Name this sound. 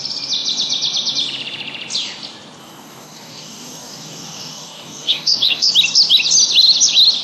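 bird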